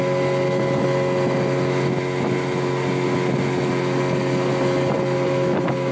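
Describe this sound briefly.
Two-stroke outboard motor on a 1988 Sea Ray Seville running steadily at about 5500 RPM with the boat up on plane, its pitch holding constant.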